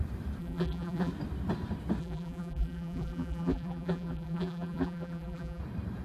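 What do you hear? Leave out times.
Freight train cars rolling slowly through a grade crossing: a steady rumble of wheels on rail.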